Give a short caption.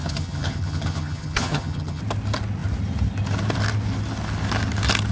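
Stiff palm leaves crackling and rustling in irregular clicks as they are folded and tied by hand, over a steady low hum.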